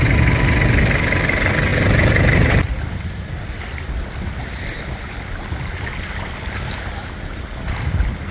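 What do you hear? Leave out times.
Outdoor shoreline ambience.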